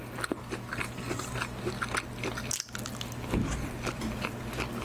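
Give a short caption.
Close-miked chewing of Korean fried chicken and kimchi fried rice: a dense, continuous run of small wet clicks, crunches and mouth smacks.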